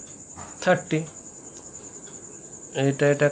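Crickets trilling steadily at a high pitch in the background, with two short bursts of speech over them, one about half a second in and one near the end.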